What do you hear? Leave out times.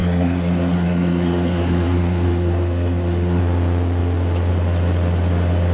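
Cabin drone of the Embraer EMB-120 Brasilia's twin turboprops at climb power.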